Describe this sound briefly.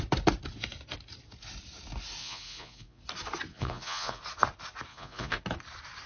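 Folded paper calendar insert being handled and unfolded by hand: faint, irregular paper rustling and crinkling with small ticks and taps.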